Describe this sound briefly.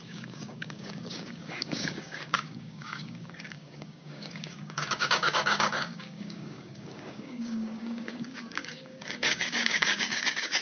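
Sandpaper rubbed quickly back and forth by hand over a painted wall, scraping the paint off. The strokes come in spells: a brief one.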